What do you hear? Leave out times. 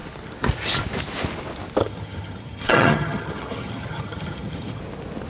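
Hand hammering on a wooden wall.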